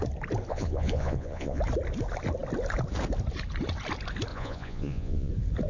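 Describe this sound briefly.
Water splashing and gurgling as a small dog paddles in a plastic kiddie pool, heard close up at the water's surface.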